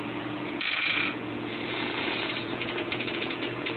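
A hamster scrabbling over a small plastic keyboard, its feet clicking the keys: a short rattling clatter about a second in, then a run of faint rapid clicks.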